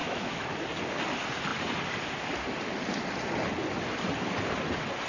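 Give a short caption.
Sea washing against the shore rocks, with wind on the microphone: a steady hiss of surf.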